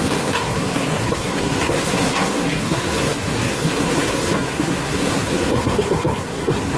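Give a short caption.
Garlic, onion and ginger sizzling in hot oil in a pan as they are sautéed, with a steady frying hiss and scattered clicks of the stirring utensil against the pan.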